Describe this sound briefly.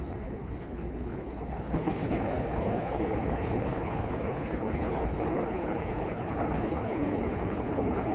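Running noise heard inside the car of a Yokohama Municipal Subway 3000R train (Mitsubishi IGBT-VVVF drive) at speed.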